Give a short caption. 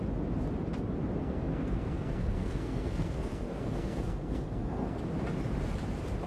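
Tropical cyclone wind and heavy rain buffeting a sailboat's canvas cockpit enclosure, heard from inside: a loud, steady, low rushing noise with wind blasting the microphone.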